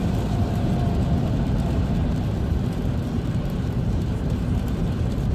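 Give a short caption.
Steady in-cabin road noise of a car at motorway speed on wet asphalt: tyre hiss and engine hum.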